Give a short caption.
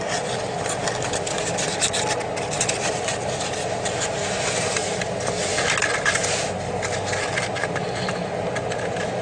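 Origami paper being creased and pinched between fingers.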